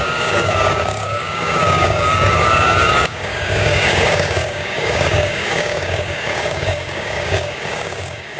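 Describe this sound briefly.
Electric hand mixer running, its beaters churning thick cookie dough in a glass bowl.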